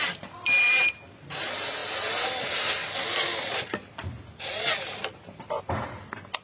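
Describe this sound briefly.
A scale RC dump truck tipping gravel: its hydraulic tipper pump whirs in short stop-start bursts while gravel slides off the raised bed.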